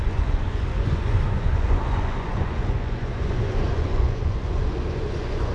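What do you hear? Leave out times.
Wind rushing over a handlebar-mounted camera's microphone as a fixed-gear bicycle rides through heavy city traffic, with engines and vehicle horns around it.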